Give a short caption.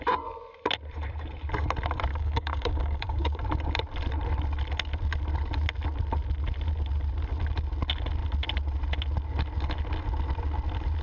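Mountain bike riding over a loose gravel trail, heard on the bike-mounted action camera: a loud, steady low rumble of wind and vibration on the microphone, with frequent clicks and rattles of the bike over stones.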